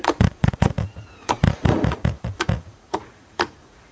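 Non-sticky slime being poked and pressed with fingertips, giving a quick, irregular run of sharp pops and clicks, the "pokey noises", that thins out to a few spaced-out pops near the end.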